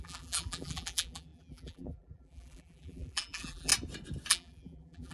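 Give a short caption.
Metal half-moon collar inserts being worked into an exhaust tip and clamp over a steel tailpipe by hand: scattered metal clicks, taps and scrapes in bursts.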